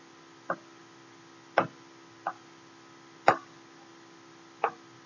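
About six faint, single clicks at uneven spacing over near silence, from the input device used to move and resize an image on a drawing app.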